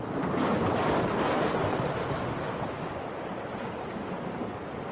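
Sea water washing against the rocks of a sea wall: a soft rush that swells about a second in and slowly dies away.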